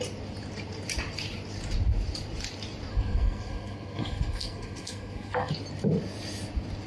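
Crisp gol gappe (pani puri) shells being cracked open and eaten: faint scattered crackling and crunching, with two sharper clicks about five and six seconds in.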